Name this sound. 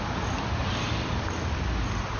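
insect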